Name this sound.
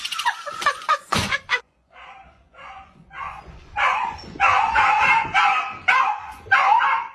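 dog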